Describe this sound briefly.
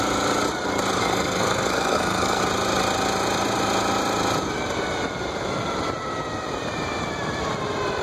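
Riding lawn mower engine running as the mower drives along, its pitch climbing and dropping back several times as it speeds up and eases off. The owner reports the mower's gears are misaligned.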